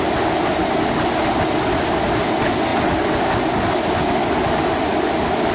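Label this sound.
forging press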